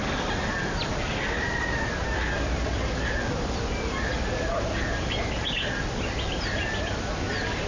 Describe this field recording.
markala morning birds along the river Niger, between some gardens.